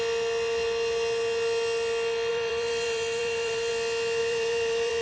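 Outdoor warning siren, taken for a Federal Signal Model 5, sounding one loud steady tone at full pitch during its daily noon test.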